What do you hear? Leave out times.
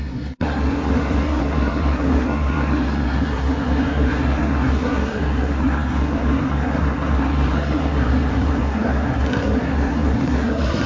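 An engine running steadily at an even speed, a low drone with a constant hum.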